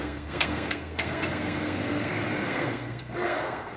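A metal hand wrench clicking against truck engine fittings: three sharp clicks in the first second and a half, over a steady low mechanical hum.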